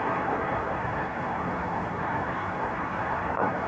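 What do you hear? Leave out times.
Fireworks going off.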